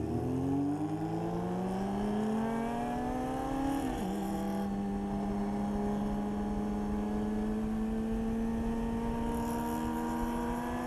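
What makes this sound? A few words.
motorcycle engine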